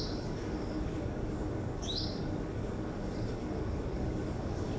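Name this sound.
songbird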